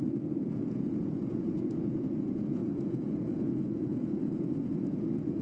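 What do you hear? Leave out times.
Steady low cabin roar inside a Boeing 737-800 with CFM56-7B engines: engine and airflow noise, heaviest in the low range. Faint creaking of the cabin interior ticks through it as the airframe vibrates.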